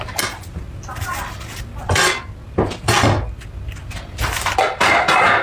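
Plastic rice paddle pressing and scraping rice inside a plastic sushi mold: a string of light clicks and scrapes, with a few louder knocks.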